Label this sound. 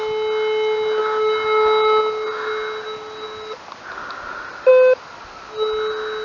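metal detector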